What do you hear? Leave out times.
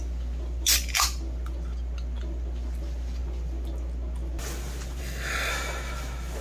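Aluminium drink can opened by its pull tab.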